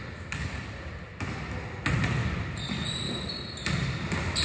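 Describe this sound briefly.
Basketballs bouncing on a hardwood gym floor in an irregular run of sharp thuds, with several short, high squeaks of sneakers on the boards.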